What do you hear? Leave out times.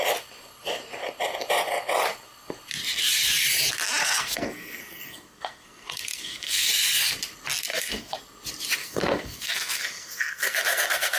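A metal scraper blade working the edge of a leather shoe sole and heel by hand.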